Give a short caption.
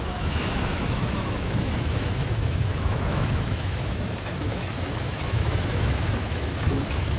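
Loud, dense rushing noise with a deep rumble underneath, starting abruptly out of silence and holding steady, from a film soundtrack.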